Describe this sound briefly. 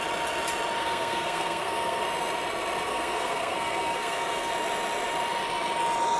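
Air-acetylene B-tank torch burning with a steady rushing hiss and a thin steady tone, as it heats a copper pipe joint for soft soldering.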